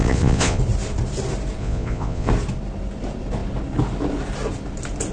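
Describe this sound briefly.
Household handling sounds: scattered light knocks and clicks, with stretches of rustling and crinkling.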